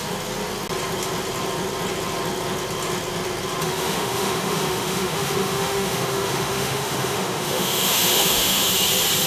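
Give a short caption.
Road bike tyre spinning on a Wahoo KICKR ROLLR smart roller trainer, powered on in standard mode, with the drivetrain turning.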